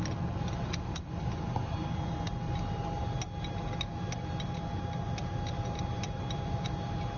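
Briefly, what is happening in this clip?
Steady drone of running ship engine-room machinery with a constant high whine, over scattered light metallic clicks as the fuel pipe fittings are handled and threaded by hand.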